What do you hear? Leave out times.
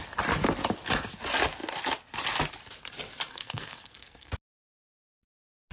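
Cardboard box flaps and sealed foil trading-card packs rustling and crinkling as the packs are pulled out of a mega box and handled.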